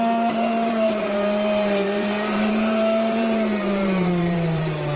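Magic Bullet Mini Juicer's motor running at speed with a steady high hum. About two-thirds of the way through, its pitch falls steadily lower as the motor slows.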